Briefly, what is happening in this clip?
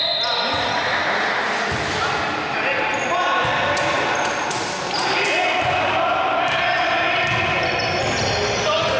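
Basketball game sounds in a large, echoing indoor hall: the ball bouncing on the court among voices on and around the court.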